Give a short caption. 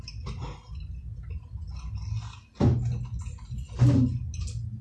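Eating sounds at a table: chewing, and small clicks of a knife and fork against a plate.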